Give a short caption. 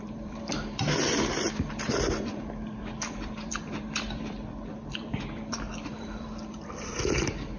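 A person eating noodle soup: chewing.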